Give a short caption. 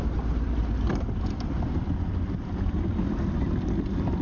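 Wind buffeting the microphone over the steady noise of a small fishing boat moving on the river, a loud low rumble.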